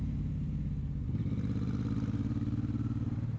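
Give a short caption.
Suzuki M109R's 1783 cc V-twin engine running under way, its pitch rising and dipping several times with throttle and gear changes.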